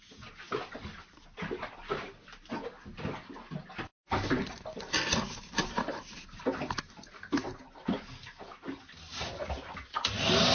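Scattered knocks and rattles of gear being handled in a cramped compartment, then, about a second before the end, a handheld Kärcher wet/dry vacuum switches on and runs with a steady whining hiss.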